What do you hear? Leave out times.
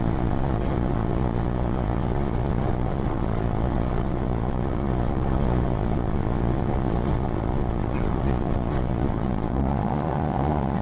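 Hino PA-KR234J1 diesel city bus heard from on board while driving.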